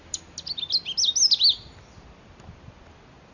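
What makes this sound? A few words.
Canada warbler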